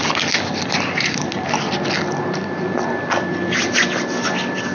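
Chewing and biting a mouthful of raw tree leaves: irregular crisp crunching and crackling clicks, picked up close by a clip-on microphone.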